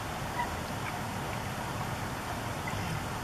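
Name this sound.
eagle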